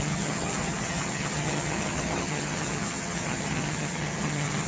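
Steady hiss of heavy rain and rushing floodwater on a street, with a low motor hum coming in during the second half.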